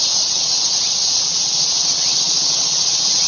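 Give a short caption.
Steady, high-pitched hiss of cicadas singing in chorus.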